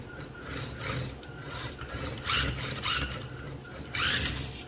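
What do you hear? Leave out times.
Small electric drive motor and plastic gears of a toy car converted to radio control, running in short raspy bursts as the throttle is worked from the transmitter.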